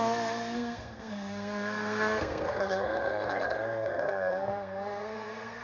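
Rally car engine pulling hard away from the corner, changing gear about a second in and climbing in pitch again after the shift. The sound cuts off suddenly near the end.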